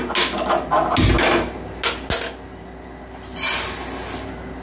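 A non-stick frying pan knocked a few times against the steel gas stove as it is handled, one knock with a low thump. Then sugar is tipped from a cup into the pan, a brief hiss a little before the end.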